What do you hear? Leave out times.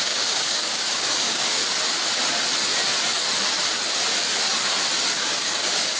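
Heavy rain pouring steadily onto wet ground and puddles: a dense, even hiss.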